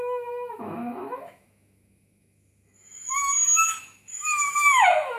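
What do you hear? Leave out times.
A dog whining and howling in four drawn-out calls with short pauses between them, the third sliding down in pitch.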